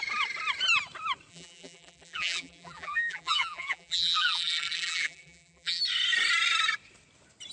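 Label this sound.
gull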